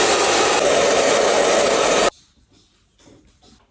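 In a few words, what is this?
hair dryer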